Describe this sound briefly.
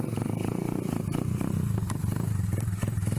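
Small motorcycle engine running close to the microphone, loud and steady with some rattle.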